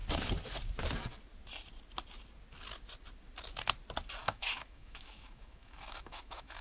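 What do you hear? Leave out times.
Scissors snipping the corners of a sheet of card stock and the card rustling as it is handled, over faint irregular patter of rain falling outside.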